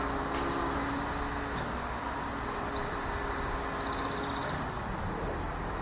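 Diesel engine of a Demag/Terex AC 200-1 telescopic mobile crane running steadily, a low hum that fades out about four and a half seconds in, with wind rumbling on the microphone. A few quick bird chirps sound in the middle.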